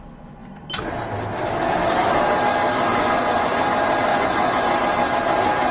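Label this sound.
machine tool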